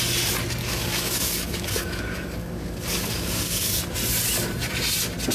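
Gloved fingertip rubbing along the caulked seam between a granite countertop and the wall in repeated strokes, smoothing a fresh coat of caulk.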